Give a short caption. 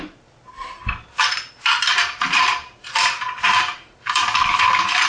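All-metal hand-crank pasta machine being fitted with its tagliatelle cutting head and having its crank handle moved across: a run of metal-on-metal scrapes, clacks and rattles.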